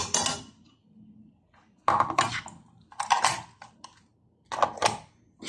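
Metal spoon scraping and clinking against a nonstick frying pan while shell-on shrimp are stirred, in about five short strokes with brief pauses between them.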